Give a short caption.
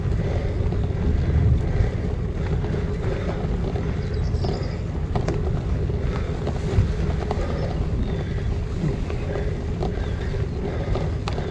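Wind buffeting the microphone of a GoPro mounted on a moving gravel bike, over the steady low rumble of the tyres rolling on the track, with scattered small clicks and rattles.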